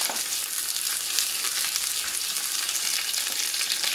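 Ghee sizzling steadily in a small pan with whole dried red chillies, curry leaves and green chillies, with fine crackles throughout: a tadka (tempering) being fried.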